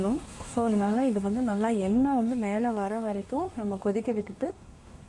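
Tomato puree and fried onions sizzling in a non-stick pan while being stirred with a wooden spatula, under a woman's voice talking for most of it; the voice stops for about a second near the end, leaving only the frying.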